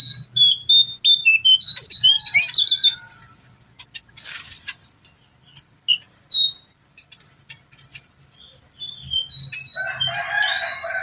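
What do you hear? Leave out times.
Lesser shortwing (jongkangan, cingcoang coklat) singing: repeated bursts of high, quick chirping phrases with short pauses between them.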